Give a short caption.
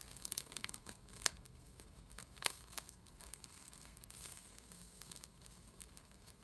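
Clear plastic shrink-wrap being torn and peeled off a cardboard box by hand.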